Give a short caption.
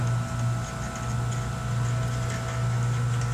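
Hand tapping of a threaded hole in a cast axle bearing hub: a tap and tap wrench are worked and handled.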